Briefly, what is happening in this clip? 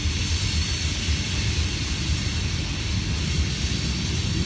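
Coal train's freight cars rolling past, a steady rumble of steel wheels on the rails.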